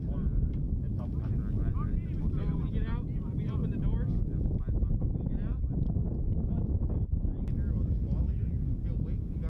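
Steady low wind rumble buffeting the microphone, with indistinct talking over it.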